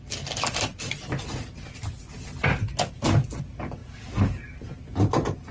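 Someone rummaging through items by hand: faint scattered rustles and several light knocks, the sharpest about two seconds in.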